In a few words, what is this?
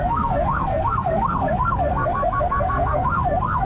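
siren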